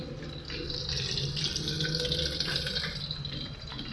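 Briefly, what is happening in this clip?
Chicken frying in a pot of hot oil.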